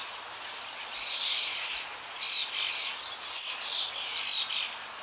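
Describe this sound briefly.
Birds chirping.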